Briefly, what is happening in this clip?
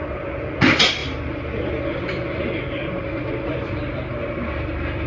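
Sharp cracks of golf drivers striking balls, each with a short ring.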